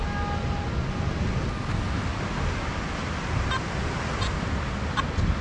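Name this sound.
metal detector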